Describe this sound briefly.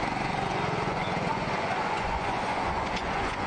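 Motorcycle engine running steadily while riding in slow traffic, its rapid even pulse under a steady hiss of wind and road noise.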